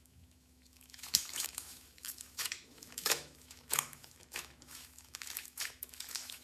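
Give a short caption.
Hands squeezing and kneading a thick mass of glittery slime mixed with clay: irregular sticky crackling and sharp clicks as air pockets in the slime pop.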